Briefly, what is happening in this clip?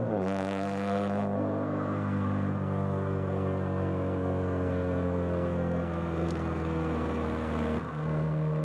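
2003 Acura RSX Base's 2.0-litre four-cylinder engine, heard at the exhaust tip through an OBX race header and Tsudo N1 cat-back, driving on the road.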